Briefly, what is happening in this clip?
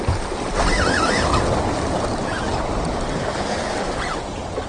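Waves washing against the rocks of a jetty, with wind buffeting the microphone.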